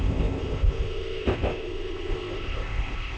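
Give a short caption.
Eizan Electric Railway electric train running on the track, heard from on board.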